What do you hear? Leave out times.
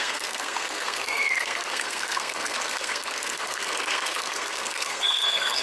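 Water trickling and splashing steadily in the muddy water at the bottom of a hand-dug, concrete-lined well.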